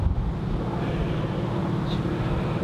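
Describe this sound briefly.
Wind buffeting an outdoor microphone.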